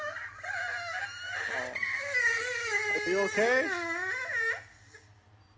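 A man crying in an exaggerated, high-pitched, wavering wail for about five seconds, then falling quiet.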